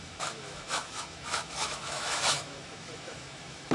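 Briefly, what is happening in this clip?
Steel trowel scraping across fresh gypsum plaster on a block wall in several short strokes.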